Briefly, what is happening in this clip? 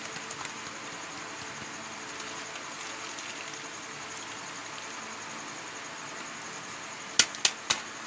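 Hands handling dried ridge gourd pods and loose seeds on a woven plastic sack: rustling with scattered sharp clicks and taps over a steady hiss.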